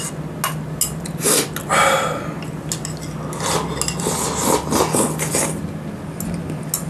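Chopsticks clicking against a porcelain bowl as Jjapagetti noodles are shoveled from the bowl held at the mouth, with soft slurping and chewing between the clicks.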